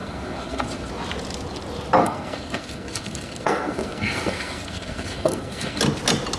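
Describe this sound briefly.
Scattered metal and plastic knocks and clinks in an engine bay as an unbolted air-conditioning compressor and its hoses are worked loose by hand: a handful of separate knocks.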